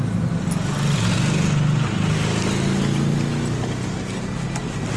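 A low engine-like hum that swells about a second in and then eases off, with a few light clicks and rustles of plastic-wrapped sanitary pads and cardboard boxes being handled.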